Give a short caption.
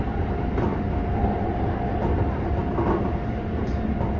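Keikyu 600 series train with Toyo GTO-VVVF traction control heard from inside the car: steady wheel-on-rail rumble with occasional clicks at rail joints.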